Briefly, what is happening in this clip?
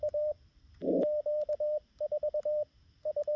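Xiegu G90 transceiver's CW sidetone: a single clean pitch keyed in Morse dots and dashes as the operator sends with a paddle key, silent between elements while transmitting.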